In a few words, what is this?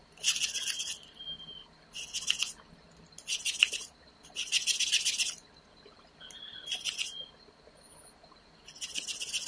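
cloth rubbing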